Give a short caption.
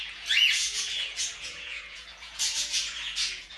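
Cockatiels squawking in short, harsh, high-pitched calls again and again.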